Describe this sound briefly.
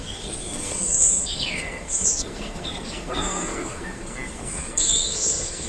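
Small songbirds singing: many short high chirps and trills with a few buzzy notes.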